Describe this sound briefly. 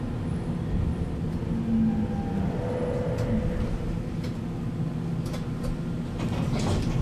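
Duewag R1.1 low-floor tram heard from inside.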